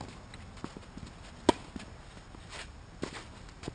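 Tennis rally: a racket strikes the ball with one loud, sharp pop a little under halfway in, followed by fainter pops of ball bounces and a distant racket hit later on.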